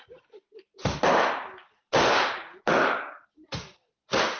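Large bubble-wrap bubbles bursting under children's hands and feet: a run of loud, sharp pops, about seven, coming singly or in quick pairs roughly a second apart.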